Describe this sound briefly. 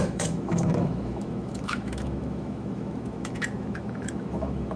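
Two eggs cracked one after another on the rim of a stainless steel mixing bowl: a few short sharp taps and shell cracks with quiet gaps between them.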